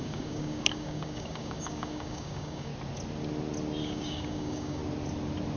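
Acorn woodpecker tapping on a dead tree snag: a sharp knock about a second in, then a few lighter taps, over a steady low hum and a few brief high bird chirps.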